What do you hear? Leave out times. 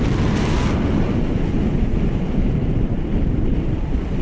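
Wind rushing over the action camera's microphone in paragliding flight: a steady loud rumble, with gusts of brighter hiss swelling now and then.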